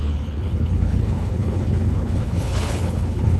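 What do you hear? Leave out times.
Sailboat's inboard engine running at a steady drone.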